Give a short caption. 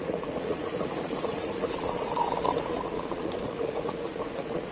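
Lamb stew boiling in a pot, a dense, steady bubbling with rapid small pops.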